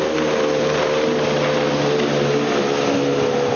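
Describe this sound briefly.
Jet boat powered by a 200 hp Mercury Optimax two-stroke V6 running at speed, a loud steady engine note.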